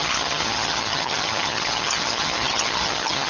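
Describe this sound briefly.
Heavy rain falling steadily, with many separate drops hitting close by.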